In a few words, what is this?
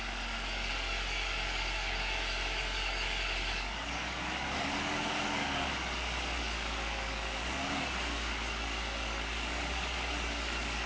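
backhoe loader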